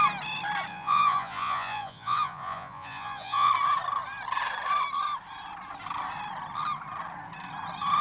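A large flock of common cranes calling, with many short, overlapping calls at once. The calling thins a little past the middle and builds again near the end.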